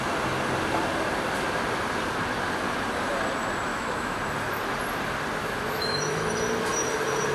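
Steady city street traffic: cars and buses running past with the drone of engines and tyres, and an engine note rising a little near the end.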